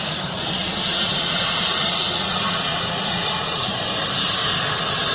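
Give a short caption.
Twin IAE V2500 jet engines of an Airbus A320-232 at takeoff thrust during the runway roll. The steady jet noise grows steadily louder as the airliner accelerates toward and past the listener.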